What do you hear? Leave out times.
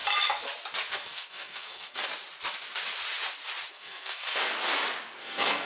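Clear plastic wrap crinkling and a cardboard box rustling as a boxed steel tool chest is unpacked.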